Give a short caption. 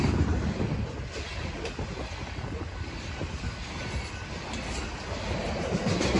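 Freight train of open-top hopper cars rolling past, the steel wheels clacking and clicking over the rails.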